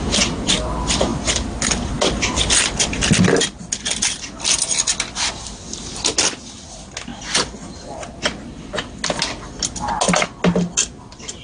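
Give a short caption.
Screwdriver working the screws and parts of a butane-powered brush cutter's carburetor during disassembly for cleaning: a run of light metallic clicks, scrapes and rattles.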